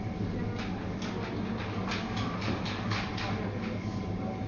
WLD, Bologna, Plenty Market, Via Monte Grappa
Bologna, Italy, 18 July 2010